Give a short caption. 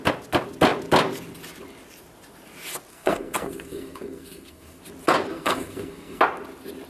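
Sharp plastic clicks and snaps as a pry tool works the center pin and body of a plastic locking push-pin retainer out of a plastic inner fender liner.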